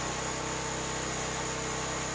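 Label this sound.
small engine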